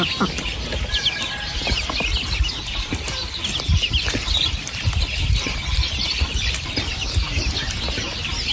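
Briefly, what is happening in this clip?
A flock of ducklings peeping in a constant high chatter while chickens cluck among them.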